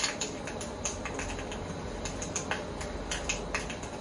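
Irregular light clicks of a food thermometer probe against the metal pot as milk heats on a camp stove, over the stove's steady low burner rumble.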